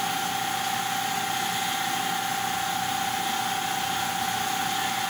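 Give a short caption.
CNC laser cutting machine running as it cuts a sheet: a steady mechanical drone of its fans and motion system with one constant mid-pitched whine over it.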